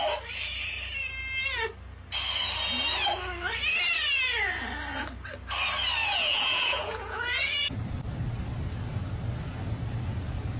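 A cat meowing and yowling: a run of drawn-out calls that slide up and down in pitch. About eight seconds in, the calls stop and a steady rushing noise takes over.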